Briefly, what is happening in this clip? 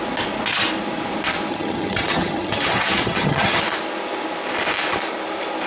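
Electric arc welding on the steel pedal bracket, repairing its broken-off socket.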